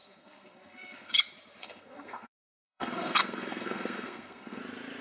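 Two short, sharp squeals from a baby macaque, one about a second in and one after a half-second dropout to silence. A steady low buzzing drone runs beneath the second half.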